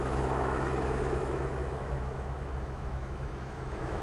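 Helicopter running steadily while it carries an underslung concrete hopper: a low, even hum under a hiss, easing slightly toward the end.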